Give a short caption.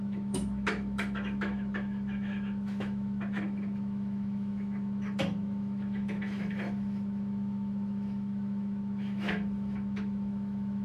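MIG welder laying a weld on steel.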